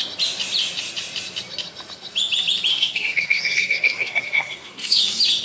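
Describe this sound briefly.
Green leafbirds (cucak ijo) singing: fast runs of sharp, repeated high chirps.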